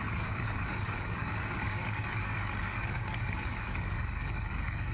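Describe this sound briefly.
Motorcycle engine running steadily at highway cruising speed.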